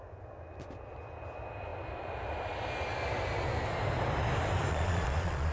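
An aircraft passing overhead: its engine noise builds steadily to a peak near the end, with a faint high whine sliding downward in pitch.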